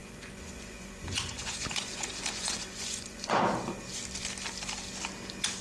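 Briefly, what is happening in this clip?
Handling noise from cotton-gloved hands working a glass nail-polish bottle and brush over magazine paper. After a quiet start come rustles and light clicks.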